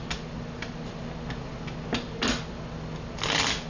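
Tarot cards being handled on a table: a few light card clicks, the sharpest about halfway through, and a brief rustle of cards being shuffled or slid near the end.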